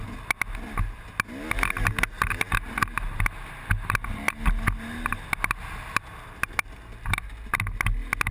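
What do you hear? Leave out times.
KTM 250 EXC two-stroke enduro engine revving up and down over and over as the bike climbs and descends steep dirt slopes, with frequent knocks and rattles and wind noise on the helmet-mounted camera.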